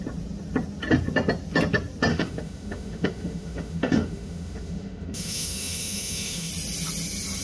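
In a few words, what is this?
hole saw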